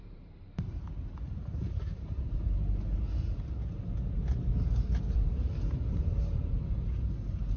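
Car on the move: a steady low engine and road rumble heard from inside the car, coming in abruptly about half a second in and growing a little louder.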